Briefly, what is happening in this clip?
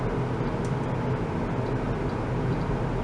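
Steady low rumbling background noise, with faint light ticks now and then.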